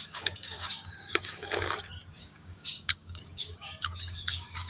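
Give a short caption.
Close-up crunching and chewing of crisp fruit, many short clicky bites.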